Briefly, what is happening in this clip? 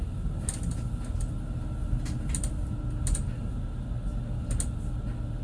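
Tram running, heard from inside the car.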